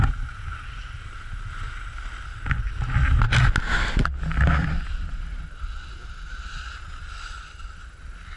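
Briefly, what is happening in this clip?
Wind rumbling on an action camera's microphone while it speeds down a snow slope, with the hiss of edges scraping over packed snow and a few knocks.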